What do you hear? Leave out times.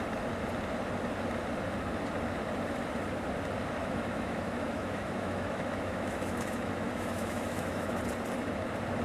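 Steady road and wind noise inside the cabin of a Mercedes-Benz O-500RSDD double-decker coach cruising on the highway.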